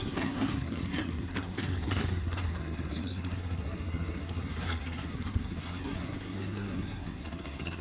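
ATV engine idling steadily with a low hum, with a few light clicks and rattles over it.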